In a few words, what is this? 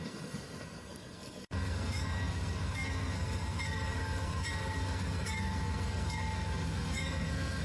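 train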